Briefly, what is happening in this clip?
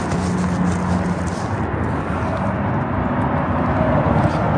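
Outdoor ambience with light metallic jingling from a dog's leash clip and harness tags.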